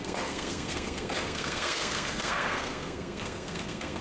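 Plastic Stormtrooper thigh armour pieces being handled and fitted over a Lycra suit: light clicks and knocks of the plastic, with a longer scraping rustle a little after one and a half seconds in.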